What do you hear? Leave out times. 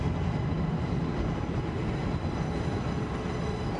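Autorack freight cars rolling past at steady speed, a continuous rumble and clatter of wheels on rail.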